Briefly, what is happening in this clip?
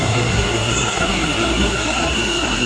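A Keikyu 1000 series electric train pulling into the platform at slow speed.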